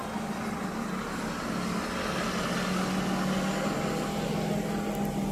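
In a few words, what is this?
vehicle engine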